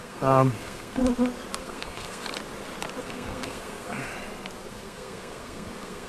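Carniolan honeybee colony humming steadily from an open hive as brood frames are lifted out, with a few light clicks of the wooden frames being handled.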